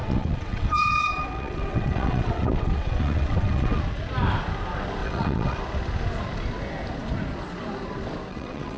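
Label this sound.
street ambience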